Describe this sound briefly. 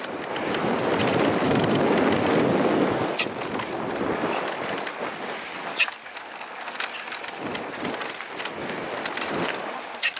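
Haibike Xduro Nduro electric mountain bike riding fast down a dirt trail.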